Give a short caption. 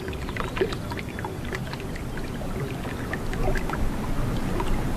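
Alpine lake water lapping and trickling at the shore.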